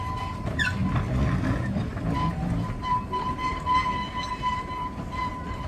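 Narrow-gauge steam locomotive hauling a train of passenger coaches, with the low rumble of the moving train under a steady high-pitched whine. A brief rising squeak comes about a second in.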